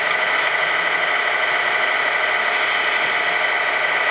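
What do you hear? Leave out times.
Small motor of a radio-controlled model vehicle running steadily, a constant whine with several steady tones, heard close up. A few brief hisses come and go over it.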